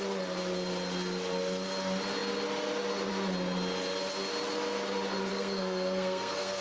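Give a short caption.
Goblin bagless upright vacuum cleaner running on carpet, pushed forward and back over dirt. It is a steady motor hum with a thin high whine.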